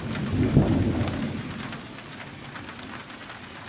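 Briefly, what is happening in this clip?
Steady rain hissing during a thunderstorm, with rolling thunder.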